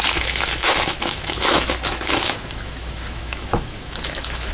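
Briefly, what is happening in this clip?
Foil trading-card pack wrappers crinkling and tearing as they are ripped open by hand, in irregular bursts of rustling.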